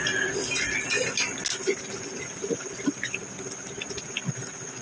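A few sharp clicks and light taps of cooking utensils against the pan and glass bowl, the loudest about one and a half seconds in, followed by scattered faint ticks over a low steady hum.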